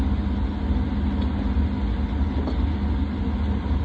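Steady low hum with a faint hiss: room tone, with no speech.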